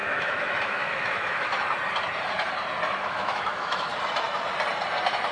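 Model diesel passenger train running on the layout's track: a steady rushing noise of motors and wheels, with light clicks as the cars pass close over the rails from about three and a half seconds in.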